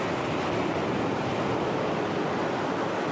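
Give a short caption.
Ocean surf washing onto the shore as a steady rush of noise, swelling a little louder a couple of times.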